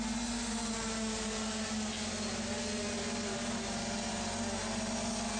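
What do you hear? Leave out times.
A pack of 50 cc youth speedway motorcycles racing together, their small engines buzzing, with pitches rising and falling as the riders throttle on and off.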